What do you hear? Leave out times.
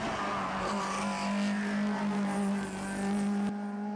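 Racing hatchback engines, among them Renault Clios, revving hard through a hill-climb bend, the pitch climbing and dropping back with each gear change as one car after another passes. The sound jumps abruptly between cars several times.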